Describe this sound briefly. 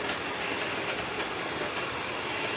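A steady, even rushing noise with a faint thin high whine running through it.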